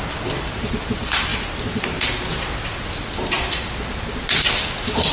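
A blade slitting the plastic outer sheath of a 14/2 NM-B electrical cable end: several short, sharp scrapes and clicks at uneven intervals, the loudest about four and a half seconds in.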